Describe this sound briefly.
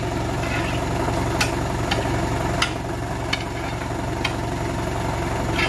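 Small lorry's engine idling steadily.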